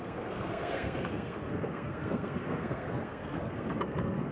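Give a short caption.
Gusty wind buffeting the microphone over the steady jet engine noise of an Airbus A321 on short final approach.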